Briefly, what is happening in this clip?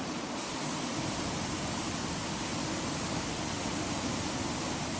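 Steady roar of the flooding Bagmati River, its swollen, muddy water rushing past the bank.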